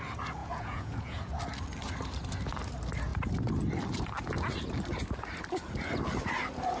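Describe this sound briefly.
Two leashed dogs playing.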